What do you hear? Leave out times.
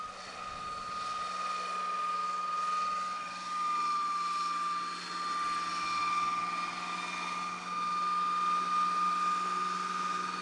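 Large-scale radio-controlled Boeing CH-47 Chinook tandem-rotor model helicopter flying, with a steady high whine from its drive over a low rotor hum. It is fainter while the helicopter is high up and grows louder as it comes in and lands.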